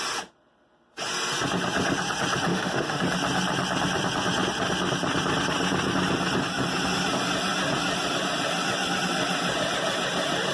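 Teccpo 12-volt cordless drill boring into wood with a 1-inch spade bit, its motor running under load. It runs for about a second, stops briefly, then runs steadily for about eleven seconds before stopping.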